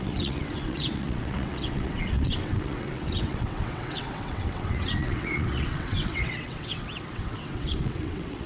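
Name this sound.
songbird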